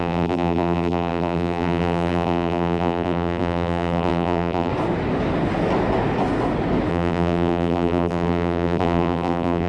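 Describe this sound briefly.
New York City subway train pulling out of the station and running past the platform.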